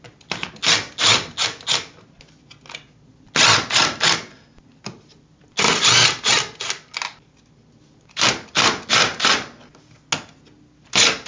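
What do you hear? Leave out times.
Cordless impact driver backing out the screws that hold a dishwasher's lower door seal.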